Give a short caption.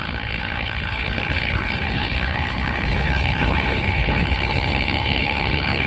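Small 50cc engine on a motorised bicycle running at a steady speed, with wind rumble on the microphone.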